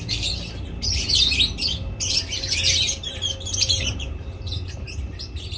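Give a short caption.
Lovebirds chirping in short, high bursts again and again.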